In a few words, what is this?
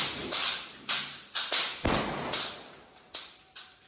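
firecracker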